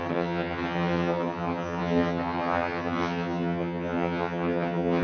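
F-22 Raptor fighter jet's engines, a loud, steady rushing jet noise as the aircraft manoeuvres overhead.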